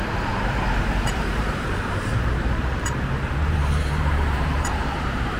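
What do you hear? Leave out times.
City street traffic: cars passing through an intersection, a steady rumble of engines and tyres that swells and fades as vehicles go by.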